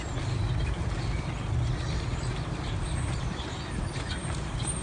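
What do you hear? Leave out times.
Hoofbeats of a ridden horse moving over a soft dirt arena, faint clip-clops under a steady low rumble.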